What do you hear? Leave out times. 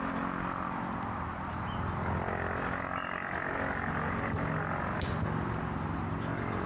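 Outdoor ambience of a five-a-side football game on artificial turf.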